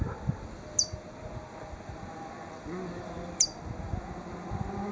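A small bird gives two short, high, falling chirps a few seconds apart, over a low outdoor rumble.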